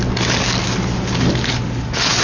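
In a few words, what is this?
plastic bag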